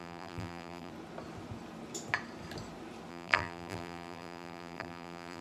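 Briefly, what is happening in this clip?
Wooden salad servers tossing a salad in a stainless steel mixing bowl: irregular light knocks and clinks as they strike the bowl.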